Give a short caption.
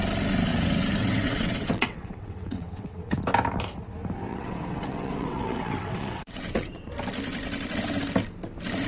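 Industrial single-needle sewing machine stitching in short runs.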